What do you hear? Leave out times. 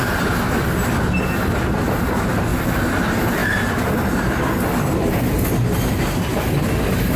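A moving steam train heard from the open end platform of a coach coupled to the front of Strasburg Rail Road's No. 90, a 2-10-0 steam locomotive: a steady loud rumble and clatter of wheels on the track.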